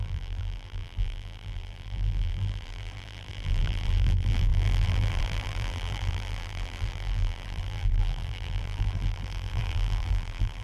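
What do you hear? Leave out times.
Whitewater rushing around a paddle raft as it runs a rapid, with wind buffeting the action camera's microphone as a low rumble.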